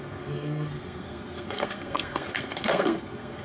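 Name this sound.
plastic packaging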